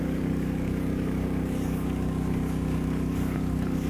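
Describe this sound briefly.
An engine running steadily at an even pitch, with a few faint splashes of water.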